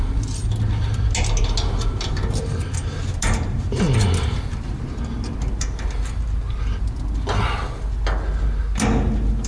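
Plastic fuel line fitting and hoses being handled and pushed onto the fuel sending unit on top of an RV's fuel tank: scattered clicks and knocks, the two sharpest about three and a half and eight and a half seconds in. A steady low hum runs underneath and stops near the end.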